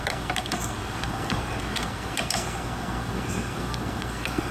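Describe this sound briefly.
Light metallic clicks and clinks, irregular and scattered, from hands and small tools working a brake line fitting at an ATV's handlebar master cylinder, over a steady low hum.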